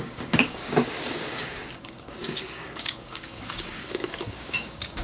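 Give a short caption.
A group eating a meal: spoons and forks clinking against plates and bowls, with chewing, in scattered short clicks.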